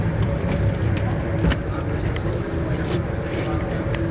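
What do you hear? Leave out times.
Steady low hum and rumble inside a van.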